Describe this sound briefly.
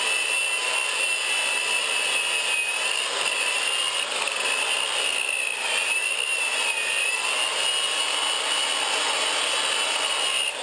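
Milwaukee 5540 sander/polisher with a foam power pad and sanding disc, sanding the glassed surfboard: a steady motor whine over the grit grinding on the board, wavering in pitch as the pad is pressed and moved.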